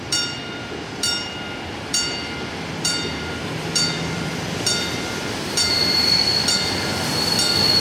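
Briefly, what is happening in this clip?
Class 50 2-10-0 steam locomotive 50 3552 running in with its train and passing close by, its rumble and hiss growing louder as it comes alongside.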